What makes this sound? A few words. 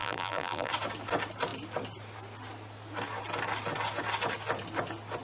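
furnace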